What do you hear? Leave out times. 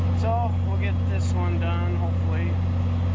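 Diesel tractor engine running at a steady working speed, heard from inside the cab as a low drone.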